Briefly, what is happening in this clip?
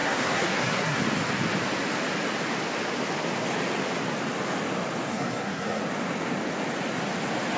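Ocean surf breaking and washing up onto a sandy beach, a steady rush of water and foam.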